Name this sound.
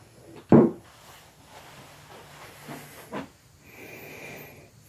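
thump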